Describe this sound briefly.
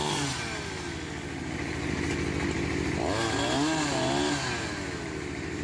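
Petrol chainsaw cutting a log. Its engine revs up and down in repeated bursts and drops back to a lower, steadier note between cuts.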